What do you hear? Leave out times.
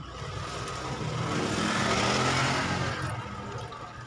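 A motor vehicle passing by.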